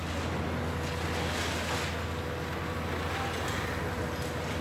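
Hitachi Zaxis 350 high-reach demolition excavator's diesel engine running steadily, a low drone with a thin steady whine over it.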